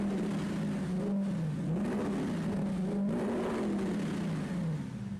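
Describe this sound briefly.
Audi RS6 Avant Performance twin-turbo V8 starting with a sudden loud flare, idling.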